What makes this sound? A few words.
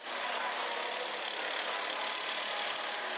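go-kart engine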